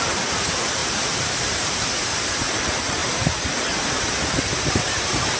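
Strong storm wind and heavy wind-driven rain making a steady, even rush, with gusts buffeting the microphone now and then.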